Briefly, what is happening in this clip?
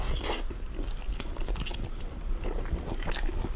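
Close-miked eating sounds: wet chewing, smacking and mouth clicks as cooked meat is chewed, with a few longer noisy bursts now and then.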